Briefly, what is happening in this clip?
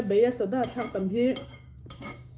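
Metal spoon clinking and scraping against a ceramic bowl of rice porridge.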